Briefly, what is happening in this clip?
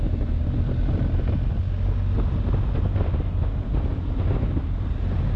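Low wind rumble buffeting a motorcycle-mounted action camera's microphone as a BMW R 1250 GS rides a gravel track. The bike's engine and tyres on the gravel run beneath it, with occasional short crunches and knocks.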